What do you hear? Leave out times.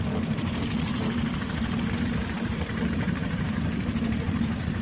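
Diesel engines of hydraulic crawler excavators, a Komatsu PC200 and a Doosan, running steadily at work.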